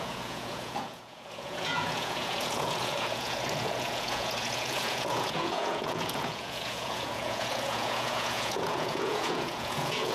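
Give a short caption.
Water splashing and sloshing at a live-seafood tank: a metal bowl scooping water and a live fish out of the tank and tipping them into a plastic basin, with water pouring into the tank from its inlet pipe.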